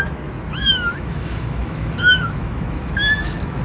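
Kittens mewing: four short, high-pitched mews about a second apart, each sliding up or down in pitch.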